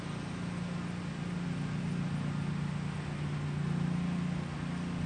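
Pilatus PC-12's single PT6A turboprop engine and propeller droning on landing approach, a steady low drone that swells slightly about three and a half seconds in.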